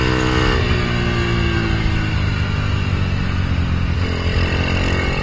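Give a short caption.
Ohvale mini GP bike's single-cylinder four-stroke engine heard from on board at racing speed, its pitch rising and falling with the corners.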